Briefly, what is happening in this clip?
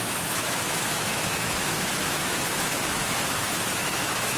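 Steady forest ambience: an even hiss with a few faint high ticks.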